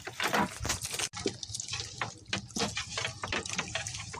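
Seawater splashing and dripping in irregular bursts as a wet fishing net is hauled into a small boat, the loudest splash about half a second in.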